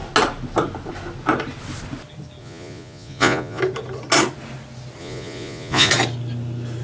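Small metal cooking plate and utensils clinking and clacking as they are handled and set down on a miniature stove: several short sharp clinks, the loudest about four seconds in and a cluster about six seconds in.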